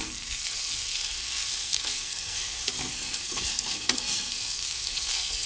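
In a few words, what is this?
frying fish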